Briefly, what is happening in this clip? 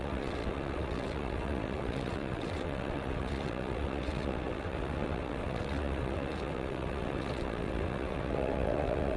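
Steady rush of airflow and engine noise inside a KC-135 tanker's boom operator pod in flight, with faint brief ticks scattered through.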